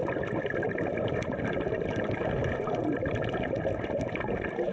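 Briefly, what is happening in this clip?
A scuba diver breathing underwater in a slow cycle.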